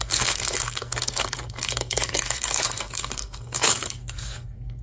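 Clear plastic watch sleeve crinkling and crackling as a wristwatch is pulled out of it, stopping about four and a half seconds in.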